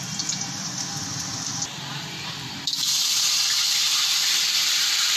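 Hot oil sizzling in a wok. About three seconds in, chopped garlic goes in and the sizzle jumps suddenly to a much louder, steady hiss.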